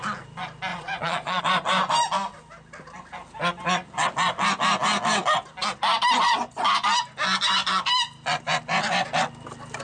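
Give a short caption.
A flock of white domestic geese honking loudly, gathering to be fed.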